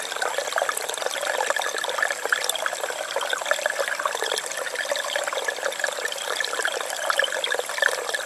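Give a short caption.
Small stream cascading over mossy rocks and splashing into a shallow pool: a steady, light trickling splash with no deep rumble.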